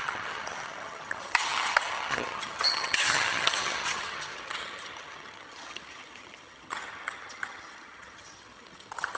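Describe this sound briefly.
Audience applause that swells and fades several times, thinning to a few separate claps between the louder waves.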